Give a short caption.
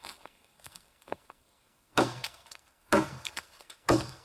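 Hand-forged axe chopping into a log lying on the ground to cut it in two.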